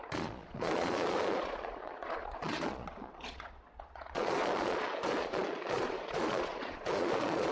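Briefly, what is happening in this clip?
Fireworks display: rapid, overlapping bangs and crackling from bursting aerial shells.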